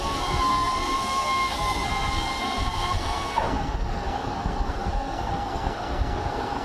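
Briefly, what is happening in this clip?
Large engine lathe running, a steady gear whine over a constant low machine rumble.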